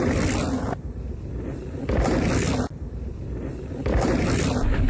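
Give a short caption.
Full-suspension mountain bike rolling over a rough dirt trail.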